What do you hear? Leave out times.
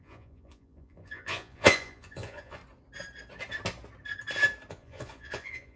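Irregular metallic clicks and clinks as the wire spade connectors are pushed back onto an electric oven's bake element terminals.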